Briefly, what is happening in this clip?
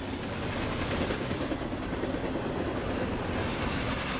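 Double-stack intermodal freight cars rolling past close by: a continuous rumble and rattle of steel wheels on the rails, with clickety-clack over the rail joints.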